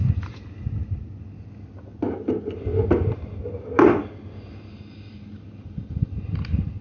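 Handling noise from a polymer pistol and its molded plastic holster over a hard plastic case. There are a few light clicks, a stretch of scraping and knocking, then one sharp click about three and a half seconds in, the loudest sound, and a few softer clicks near the end.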